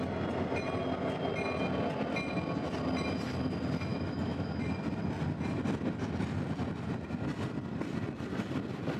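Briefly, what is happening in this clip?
Freight train of covered hopper cars rolling past, a steady rumble and clatter of steel wheels on the rails.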